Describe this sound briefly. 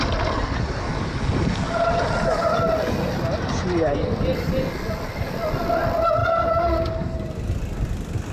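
Mountain bike ridden on paved and cobbled city streets. There is a steady rush of wind on the helmet or bike camera's microphone, and the bike rattles and knocks sharply over bumps.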